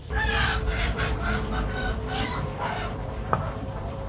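Repeated animal calls in the background, short and pitched. A single sharp knock of motor housing parts being handled, the loudest sound, comes about three and a half seconds in.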